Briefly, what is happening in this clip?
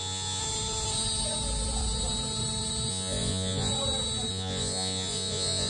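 CNC router spindle running steadily with a high whine and a buzzing hum as its bit carves a relief pattern into an MDF panel.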